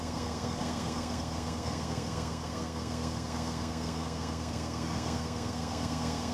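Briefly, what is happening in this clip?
Cessna 150's four-cylinder Continental O-200 engine and propeller droning steadily: an even low hum under a constant rushing noise, with no change in pitch.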